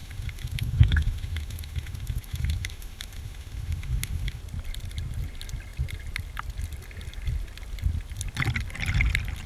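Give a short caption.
Underwater sound picked up by a snorkeler's camera: a low, muffled rumble of moving water with scattered clicks and a few sharper knocks, and a short hiss late on.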